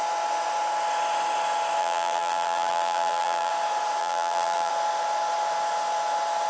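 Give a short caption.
Handheld hair dryer running steadily on a watercolor painting, drying the wet paint: a quiet, even whine of a few steady tones over a rush of air.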